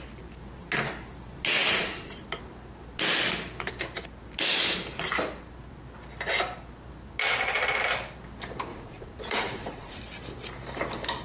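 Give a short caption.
Hammer blows on a metal guard-setting plate, driving a knife's guard down the tang onto the ricasso. Single, spaced metallic strikes, some with a short ring.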